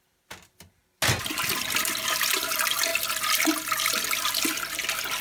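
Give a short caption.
A steady low hum with small clicks and taps as bottles are squeezed over a paper plate of milk.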